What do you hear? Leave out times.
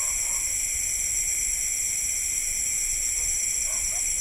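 Night insect chorus of crickets and cicadas, a steady high drone in several layers.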